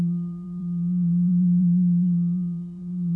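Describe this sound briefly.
Frosted crystal singing bowls ringing, dominated by one deep steady tone with a fainter higher overtone.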